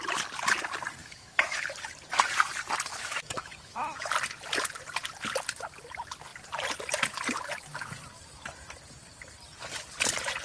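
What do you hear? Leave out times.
Hands splashing and sloshing in shallow muddy water, groping by hand for fish: irregular splashes, dribbles and slaps, some louder than others.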